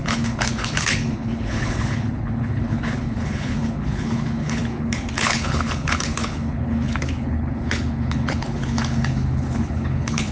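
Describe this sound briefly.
Snack packaging crinkling in scattered short crackles as it is handled and turned over, with a steady low hum underneath.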